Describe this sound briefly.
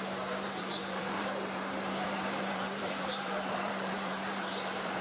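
Radio-controlled electric touring cars racing round the track, their motors and tyres making a steady, high-pitched whirring hiss with faint rising and falling whines as they pass.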